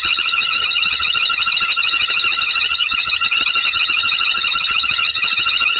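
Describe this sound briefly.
Steady night chorus of calling animals: a continuous, fast, high-pitched trill at several pitches, with no pause.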